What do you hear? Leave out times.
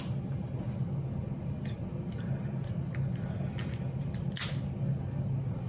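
Crab shell cracking and snapping as it is picked apart by hand.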